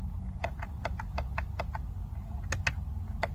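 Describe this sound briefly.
Steering-wheel control buttons clicking as the instrument-cluster menu is scrolled.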